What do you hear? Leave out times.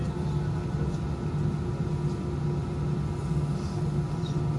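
Airbus A320 cabin drone while taxiing: the jet engines running at low thrust, heard inside the cabin as a steady hum of several tones.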